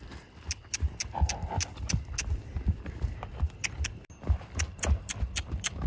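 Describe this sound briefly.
A horse's hoofbeats on grass as it moves briskly around on the lunge.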